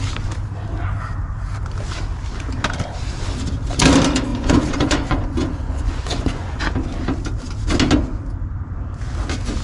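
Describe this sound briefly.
Sheet-metal service panel of an outdoor AC condenser being worked loose and pulled off by hand, with a few sharp metal clunks and rattles.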